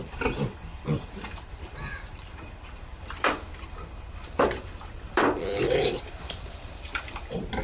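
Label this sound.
pig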